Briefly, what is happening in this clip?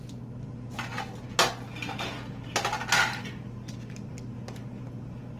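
Hard plastic discs of a turntable organizer knocking and clattering against each other and the table, with plastic-bag rustling, in scattered bursts as the pieces are unwrapped and handled. A steady low hum sits underneath.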